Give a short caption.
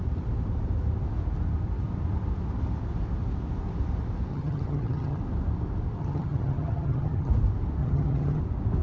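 Steady low rumble of road and engine noise from a car driving on the freeway, heard from inside the car.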